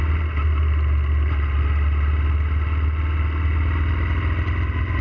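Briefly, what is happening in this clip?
Yamaha motorcycle riding at steady road speed on a wet road, its engine running under heavy wind rumble on the tank-mounted microphone.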